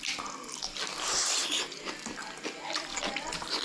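Close-up mouth sounds of people eating braised pork belly by hand: biting and chewing, with scattered sharp clicks, the loudest about a quarter second in, and a wetter, noisier stretch of chewing a second or so later.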